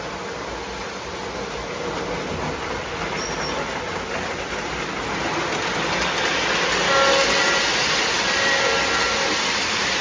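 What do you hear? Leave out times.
O gauge model trains running on three-rail track.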